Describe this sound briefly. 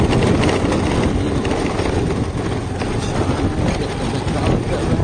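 Wind buffeting the microphone of a motor scooter being ridden along a dirt track, with the scooter's engine and tyres running steadily underneath.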